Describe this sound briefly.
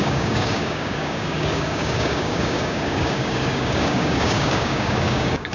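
Campervan driving on a wet road, heard from inside the cab: steady engine hum under the hiss of the tyres and wind.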